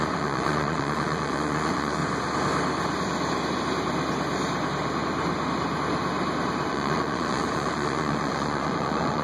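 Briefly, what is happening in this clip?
Fire engine's engine running steadily while it pumps water to a hose line, a continuous even noise with no breaks.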